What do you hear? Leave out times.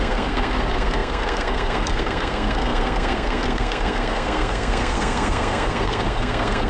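Steady rain on a window pane.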